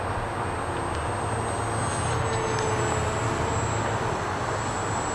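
Radio-controlled Arcus M sailplane's electric motor in flight, heard as a thin, steady high whine that dips slightly in pitch about two seconds in, over a steady low background noise.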